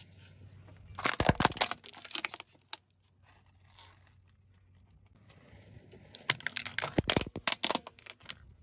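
Car tyre rolling over a hollow plastic toy, the plastic cracking and crunching in two bursts about five seconds apart, over a low steady hum.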